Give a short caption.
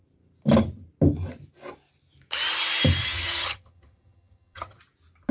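Cordless angle grinder run briefly.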